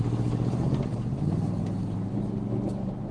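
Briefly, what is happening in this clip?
2015 Toyota Tundra TRD Pro's 5.7-litre V8 pulling hard as the pickup drives fast on a dirt track.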